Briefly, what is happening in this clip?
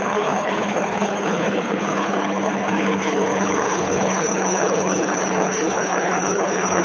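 Sud Aviation Alouette III helicopters in flight, their turboshaft engines and rotors making a steady, loud noise with a thin high whine held over it.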